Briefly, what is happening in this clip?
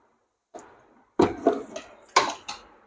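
A string of separate plastic knocks and clatters from the fittings and tubing of a home RO water purifier being handled as its solenoid valve line is pulled off near the pump.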